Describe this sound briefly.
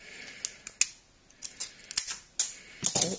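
Pliers clicking and scraping against the metal top cap of a fake 18650 lithium cell as it is gripped and twisted to pry it open. There are about a dozen sharp clicks.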